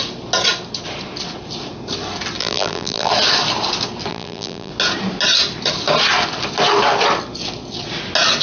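Metal spoon stirring and scraping rice, sausage and vegetables in a pot on the stove, clinking against the pot in irregular strokes. The rice is being turned in the pot before the water goes in.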